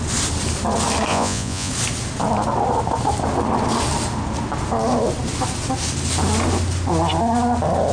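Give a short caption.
Hens clucking.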